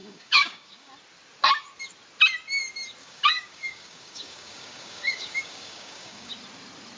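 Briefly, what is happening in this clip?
Puppies play-fighting.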